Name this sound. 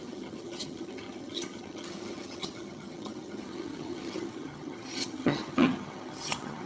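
scissors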